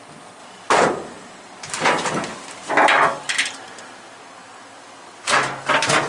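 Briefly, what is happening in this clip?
Footsteps and knocks on the steel ladder and deck plating inside a submarine as someone climbs down between compartments: irregular sharp thuds and clanks.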